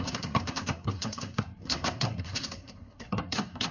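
Ratchet buckle of an Erickson E-Track wheel tie-down strap being cranked: each stroke of the handle gives a quick run of pawl clicks, about four strokes in all, tightening the strap over the tire.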